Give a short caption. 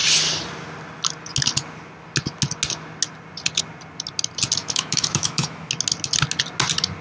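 Typing on a computer keyboard.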